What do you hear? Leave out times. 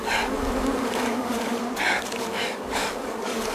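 A swarm of flies buzzing in a steady drone.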